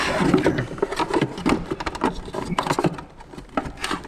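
Hands and tools working at an aircraft battery box while a battery is fitted: a quick, irregular run of small clicks, knocks and scrapes of metal and plastic parts, with rustling between them.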